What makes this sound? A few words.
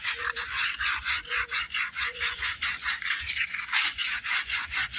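sandpaper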